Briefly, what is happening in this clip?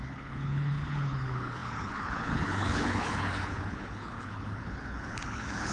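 Road traffic: cars going past.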